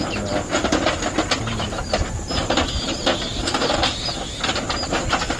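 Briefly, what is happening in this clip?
Birds chirping over and over in short high calls, with scattered faint clicks and knocks of hand tools working on a tractor's rear wheel hub.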